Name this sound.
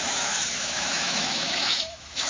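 pressure washer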